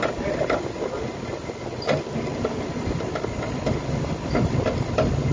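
Air-conditioner outdoor unit's compressor running with a low, steady hum, with irregular light clicks and knocks about once a second on top.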